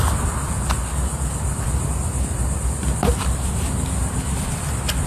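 Scissor point poking a hole through a cardboard toilet-paper tube: one sharp click about halfway through, then a few faint ticks near the end. A steady high hiss and low rumble sit underneath.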